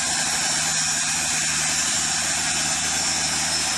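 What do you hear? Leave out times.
TimberKing 2000 band sawmill running steadily, its engine under load and the band blade cutting through a stack of Elaeocarpus grandis (blue quandong) boards, with no break in the sound.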